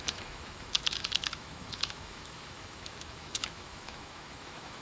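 Computer keyboard being typed on: sharp key clicks in short irregular bursts, the last pair about three and a half seconds in, over a faint steady hiss.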